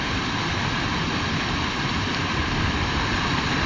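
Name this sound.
creek water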